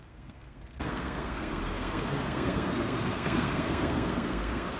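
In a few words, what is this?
rushing noise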